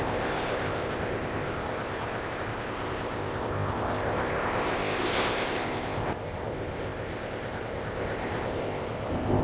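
Ocean surf washing onto a beach, a steady rush that swells near the middle and drops off abruptly about six seconds in.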